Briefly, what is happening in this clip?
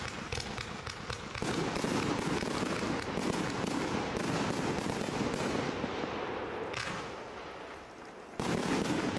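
Multi-shot fireworks cake firing without a break: a dense stream of launches and bursting shells. Fresh volleys start abruptly several times and each dies down somewhat before the next.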